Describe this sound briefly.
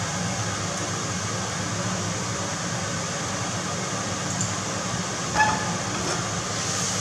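Scallops searing in hot fat in a frying pan: a steady sizzle, with a few sharp clicks of a metal utensil against the pan as the scallops are moved.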